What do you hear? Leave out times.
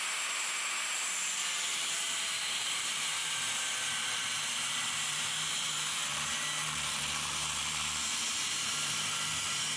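Corded angle grinder spinning up with a rising whine and running steadily as it is worked over a steel diamond-plate sheet.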